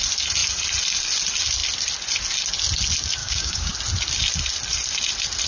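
Rain pattering as a dense stream of fine drops, with an uneven low rumble underneath.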